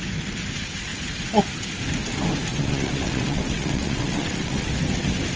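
Heavy rain falling steadily, with thunder rumbling low and swelling from about two seconds in. About one and a half seconds in, a brief high sound drops quickly in pitch.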